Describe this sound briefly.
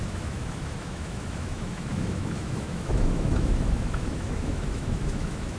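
Steady rain with rolls of thunder.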